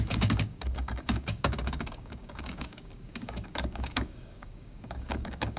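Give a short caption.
Typing on a black desktop computer keyboard.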